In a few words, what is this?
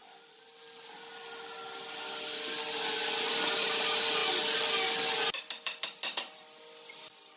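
wood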